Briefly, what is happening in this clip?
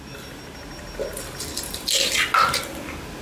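Hen's eggs cracked one after another: sharp taps of shell against a bowl and light clinks of shells dropped into a glass bowl, coming in short clusters with quiet gaps between.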